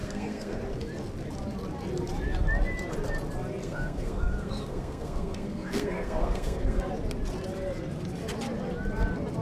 The market is getting crowded and busy. You can buy vegetables, fruits and meet.